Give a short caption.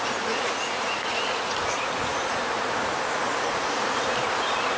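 A swarm of honey bees clustered on a tree branch, buzzing as a steady, continuous hum.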